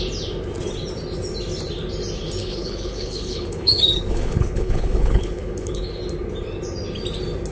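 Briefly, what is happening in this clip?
Red colour-canary hens chirping and calling, with high short notes and quick trills, over a steady low hum.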